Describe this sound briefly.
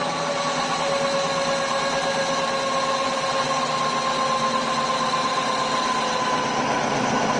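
Buffalo engine lathe, converted to CNC, boring a large metal part, its spindle drive running with a steady whine under the cut.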